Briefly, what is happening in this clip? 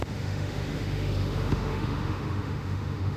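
Road traffic passing on a street, with a few light clicks.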